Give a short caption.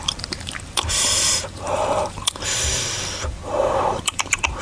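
A person eating roasted catfish by hand: chewing and lip smacks with scattered clicks.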